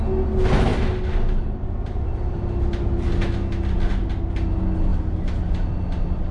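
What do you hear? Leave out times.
Alexander Dennis Enviro400 double-decker bus heard from inside the cabin as it drives in town: the engine drones and rises in pitch before dropping back at a gear change.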